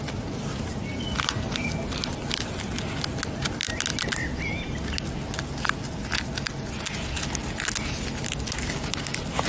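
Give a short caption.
A hamster gnawing and crunching food, heard as irregular crisp cracks and clicks, with light rustling in wood-shaving bedding.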